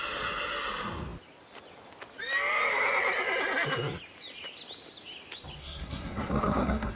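Horses neighing: a whinny that ends about a second in, a second, shaky whinny around the middle, then a lower, shorter call near the end.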